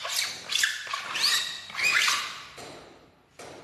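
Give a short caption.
Hand glue spreader scraping adhesive across vinyl floor planks in repeated strokes, some with a short rising squeak.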